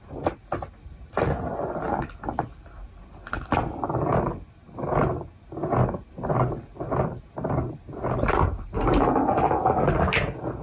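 Plastic ball-track cat toy rattling as a Persian cat paws at the ball inside it: a run of short rolling, scraping bursts about two a second, with a few sharp clicks.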